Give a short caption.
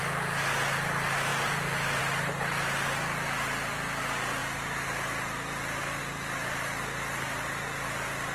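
Pressure washer running.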